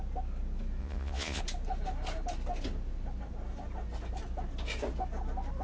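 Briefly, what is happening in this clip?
Hens clucking softly as they go to roost, in short runs of quick, low notes.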